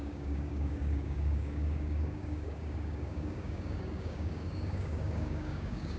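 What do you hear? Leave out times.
Red Line electric commuter train approaching slowly along the station track.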